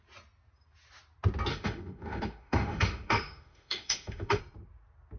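A run of sharp metal knocks and clanks as the freshly bent chevron piece is fitted and tapped against the springer fork leg. The knocks start about a second in and stop shortly before the end.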